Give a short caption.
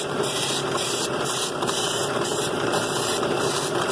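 Benchtop drill press running with a sanding drum in its chuck, sanding the edge of a wooden scroll-saw bowl pressed against it: a steady motor hum with an even hiss over it.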